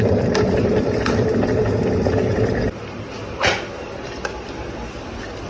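A steady low hum that cuts off suddenly about two and a half seconds in, then a single sharp click as a stainless-steel electric kettle is lifted from its base, over a quiet steady hiss.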